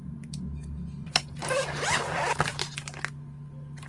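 Hands handling clear plastic photocard sleeves and a photocard binder: a sharp click, then about a second of rasping plastic rustle, then a few small clicks.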